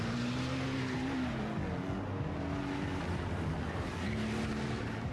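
Small car's engine revving hard, with tyre squeal as the car is thrown through tight turns. The engine note climbs, drops, then climbs again about four seconds in.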